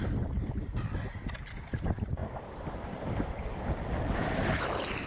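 Wind buffeting the microphone, with the rush of a breaking ocean wave's white water surging alongside a sit-on-top kayak; the wash builds up over the second half.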